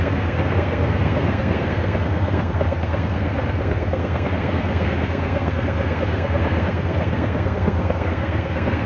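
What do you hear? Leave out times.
Steady low engine drone of a fishing boat at sea, with an even hiss over it.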